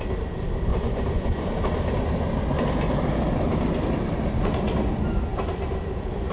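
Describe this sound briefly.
A BNSF grain train's covered hopper cars rolling past, steel wheels on the rails making a steady rumble.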